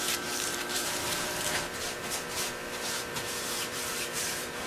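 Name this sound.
paintbrush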